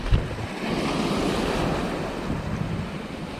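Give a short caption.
Sea surf breaking and washing over a rocky reef shelf, with wind buffeting the microphone.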